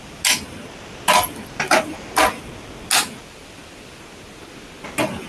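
A series of sharp, irregularly spaced clicks, about seven over the first three seconds, then two fainter ones near the end.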